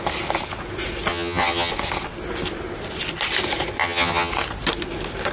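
Plastic polymer banknotes being handled and sorted into piles by hand, crinkling and rustling with many small irregular crackles.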